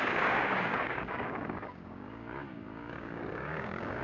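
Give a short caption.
Dirt-bike engine heard from on board, revving hard in repeated surges and backing off between them, its pitch climbing and falling each time.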